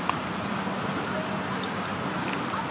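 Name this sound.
insects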